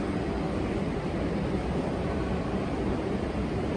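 Subway train running with a steady low rumble and rail noise, even in loudness throughout.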